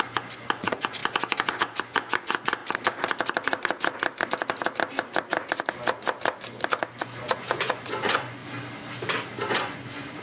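Chef's knife rapidly slicing onion halves on a plastic cutting board, several cuts a second, each a sharp knock of the blade on the board. The chopping stops about six and a half seconds in, followed by a few separate knocks.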